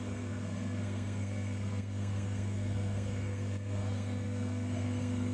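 Werkit vertical waste baler's electric hydraulic pump motor running with a steady hum, raising the press plate to the top of its travel.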